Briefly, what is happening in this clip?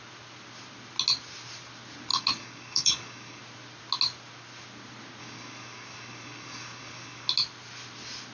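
Five computer mouse clicks, each a quick double tick of button press and release, spread irregularly with a long gap before the last.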